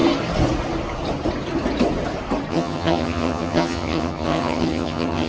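River water lapping and splashing irregularly around a small boat inside a limestone cave.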